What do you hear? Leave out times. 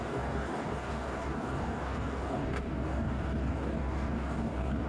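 TU2 narrow-gauge diesel locomotive's V12 engine running steadily under way, with the wheels of the locomotive and open wagons rolling on the rails.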